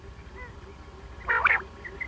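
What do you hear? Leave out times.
Male common quail (batair) calling: sharp, clipped notes in quick groups of two to four, repeated throughout.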